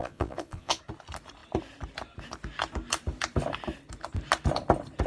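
Fingers jabbing hard and fast into a lump of slime, knocking the wooden table beneath it: a quick, irregular run of taps, several a second.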